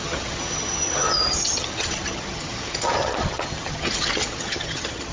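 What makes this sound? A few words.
climbing gear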